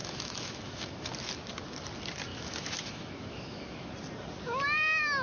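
A drowsy orange tabby cat gives one meow near the end, lasting just under a second, rising and then falling in pitch. Faint scattered clicks come before it.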